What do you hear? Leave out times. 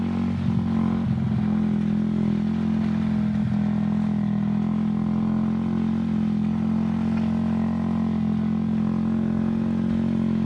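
Yamaha Sniper 150's single-cylinder four-stroke engine held at steady revs as the motorcycle circles in tight banking turns, with a few brief dips in the engine note.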